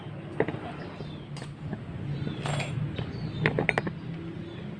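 Scattered sharp metallic clinks and knocks, about half a dozen, two close together near the end, from a metal pipe being handled, over a low steady hum.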